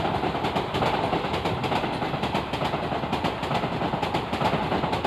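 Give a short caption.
EMD WDP4D diesel locomotive passing close below.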